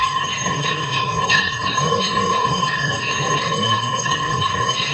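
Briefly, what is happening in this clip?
Temple bells ringing continuously for aarti, several metallic tones held steady without a break over a dense low rumble.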